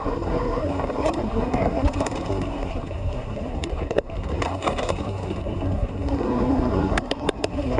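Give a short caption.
Mountain bike rolling fast downhill on a dirt trail, heard from a handlebar-mounted camera: a steady rumble of tyres and wind on the microphone, with the bike rattling and a few sharp knocks from bumps.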